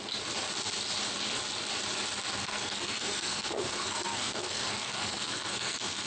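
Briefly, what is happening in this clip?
Freshly added sliced onions sizzling in hot oil in a nonstick frying pan, stirred with a silicone spatula.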